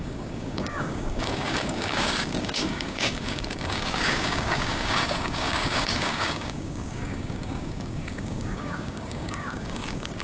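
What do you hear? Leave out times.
A few sharp clicks and knocks from a wire grill grate being handled and set over a wood fire on stones.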